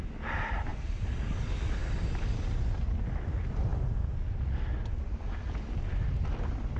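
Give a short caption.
Wind buffeting a GoPro's microphone during a fast mountain-bike descent, with the knocks and rattle of the bike running over rough trail.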